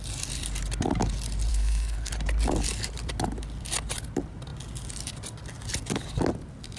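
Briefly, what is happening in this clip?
Knife blade shaving and cutting through a bar of soap with a glittery coating: crisp, irregular crackling cuts one after another.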